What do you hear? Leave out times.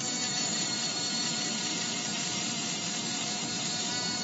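Small geared electric motor of an electric landing-gear retract unit running with a steady high whine.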